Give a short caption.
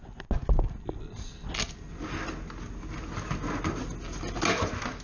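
Clear plastic clamshell food container knocking and clicking against the countertop as it is handled and its lid pried open.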